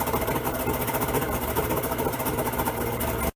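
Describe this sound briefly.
Outboard motor running steadily with its propeller in a water-filled bucket under a stovepipe muffler, churning and splashing the water.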